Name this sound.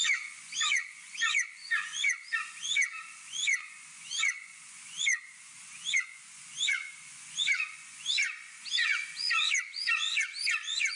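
eaglet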